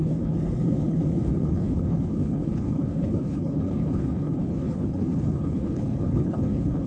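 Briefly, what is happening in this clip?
Airbus A319's jet engines spooling up to take-off thrust, heard inside the cabin over the wing.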